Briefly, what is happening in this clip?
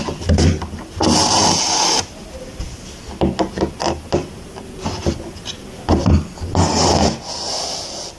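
Embroidery needle and thread worked through fabric stretched in a plastic hoop during back stitching.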